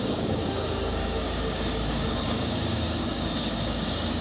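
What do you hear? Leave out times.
Combine harvester running at work: a steady mechanical rumble and hum, with a few faint steady tones that come and go.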